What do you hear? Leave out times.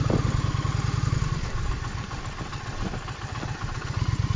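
Indian Challenger motorcycle's V-twin engine running at low speed, swelling and easing off several times with the throttle, with a few short knocks.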